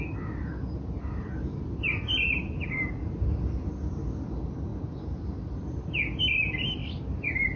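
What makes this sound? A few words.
bird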